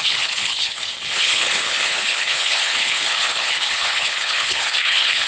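Boiled potato cubes sizzling as they fry in hot oil with whole cumin seeds. The sizzle gets louder about a second in. There is a sharp knock at the start and another near the end.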